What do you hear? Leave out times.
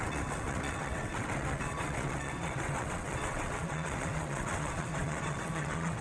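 Shay geared steam locomotive pulling out under load, its exhaust chuffing in quick beats with hissing steam.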